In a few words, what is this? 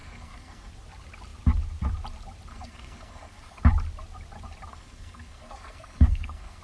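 kayak paddle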